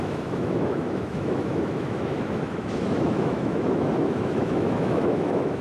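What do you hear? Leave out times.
Boeing 747-400 freighter's four jet engines at takeoff thrust as it lifts off and climbs. The sound is a steady rushing roar with most of its weight low.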